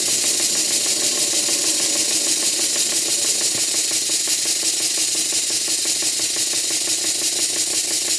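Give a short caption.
Stuart Turner twin-cylinder launch model steam engine running steadily on live steam: a rapid, even mechanical clatter over a constant hiss.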